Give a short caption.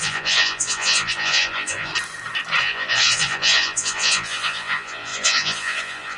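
Small marbles rolling down a wavy-grooved wooden track, clicking irregularly against the wooden groove walls and against each other.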